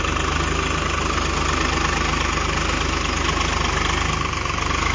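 Farm tractor's diesel engine running steadily with an even low chugging beat as it pulls a tined tillage implement through the field soil.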